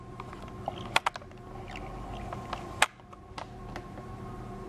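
Handling noise: a few scattered light clicks and taps, the sharpest a second in and again about three seconds in, over a faint steady hum.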